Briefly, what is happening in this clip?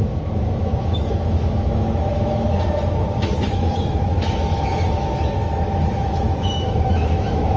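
SMRT Kawasaki C151 metro train running along the track, heard from inside the carriage: a steady rumble with a wavering whine over it.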